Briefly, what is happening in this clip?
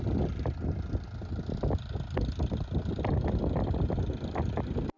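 Tractor running as it pulls a sowing implement across the field, heard under heavy wind buffeting on the microphone.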